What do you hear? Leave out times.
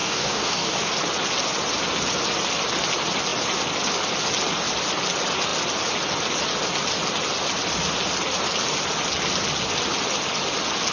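Steady rain falling and pattering on surfaces, an even hiss of countless drops without thunder and without any change in strength.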